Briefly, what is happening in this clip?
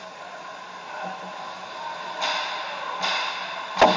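Ice hockey skates on rink ice.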